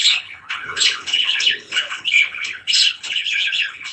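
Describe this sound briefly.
Pet budgerigars chirping and chattering, a dense stream of rapid warbling chirps.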